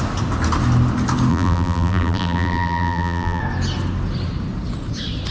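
A cat gives one drawn-out meow a little past halfway, held at a nearly level pitch for over a second, over a low rumble. A few light taps follow near the end.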